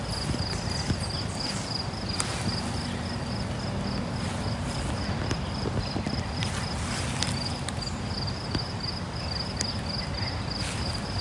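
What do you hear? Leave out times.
An insect chirping a faint, high, rapidly pulsing trill that keeps going with a couple of short breaks. It is joined by occasional soft rustles and clicks.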